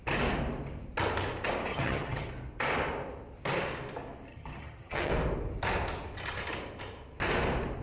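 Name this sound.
wooden dummy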